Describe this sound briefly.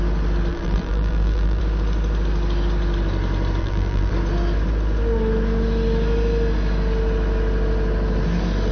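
Skid steer engine running steadily under load, heard from the operator's seat, with a whine whose pitch steps up and down as the loader's hydraulics work the arms and attachment.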